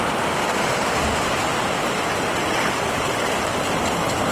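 Shallow ocean surf washing up the beach, a steady rush of foaming water, with light splashing from a small dog wading through the shallows.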